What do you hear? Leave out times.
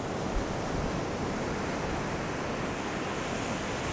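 Ocean surf breaking on a sandy beach: a steady rushing wash that swells and eases.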